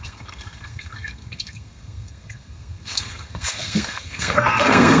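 Engine oil draining from the oil pan's drain hole into a plastic pail, a faint trickling and dripping stream. From about three seconds in, louder rubbing and scuffing noise takes over.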